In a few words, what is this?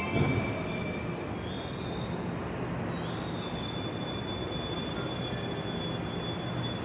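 train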